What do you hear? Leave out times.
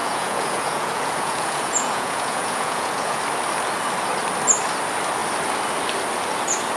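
Garden ambience: a steady high insect drone over a constant broad background hum.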